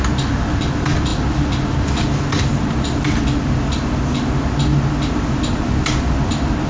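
A few isolated computer keyboard key clicks, spaced a second or more apart, over a steady low hum.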